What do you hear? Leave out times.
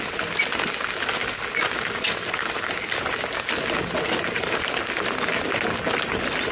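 A pair of donkeys pulling a cart at a walk on a gravel road: a steady crunch of wheels and hooves on gravel, with irregular sharp clicks and clinks from the harness and trace chains.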